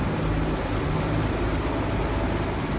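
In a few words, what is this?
cat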